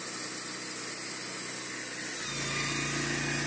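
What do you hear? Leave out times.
Portable band sawmill's engine running steadily.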